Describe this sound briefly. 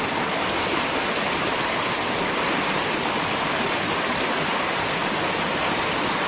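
Creek water rushing steadily into a pool, a constant, even splashing rush of moving water.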